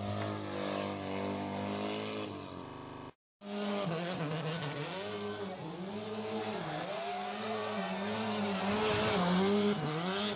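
Rally car engines revving hard as the cars slide around in tight circles, with tyres squealing. The first engine holds a steady high pitch; after a brief dropout about three seconds in, an engine's pitch rises and falls again and again as it is blipped through repeated spins.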